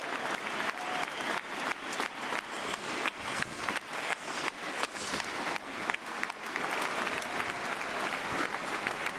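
Stadium crowd applauding, with sharp hand claps close by, a few a second, over the wider applause of the stands.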